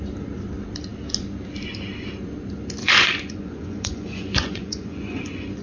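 Small LEGO plastic pieces being handled and pressed together by hand: scattered light clicks, with one sharp snap a little after halfway as a piece is pushed home.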